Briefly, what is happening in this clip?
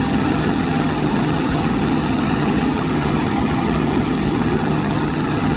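Kobelco SK200 excavator's diesel engine running steadily at close range.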